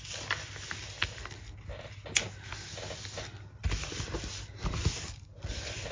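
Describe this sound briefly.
Paper rustling and rubbing as hands fold, slide and smooth a large paper envelope pocket.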